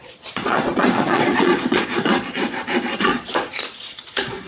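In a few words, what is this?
transfer rubbing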